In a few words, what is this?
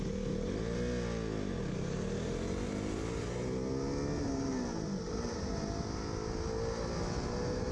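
motorcycle engine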